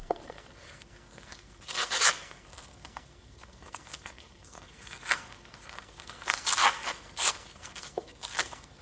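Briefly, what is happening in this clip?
Masking tape being pulled off the roll and torn, wrapped around a folded-newspaper shape.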